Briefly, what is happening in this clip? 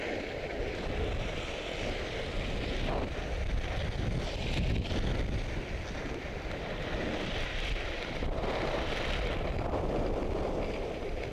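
Wind buffeting a camera microphone on a fast Skki ride down a groomed slope, with the hiss of skis sliding over packed snow underneath.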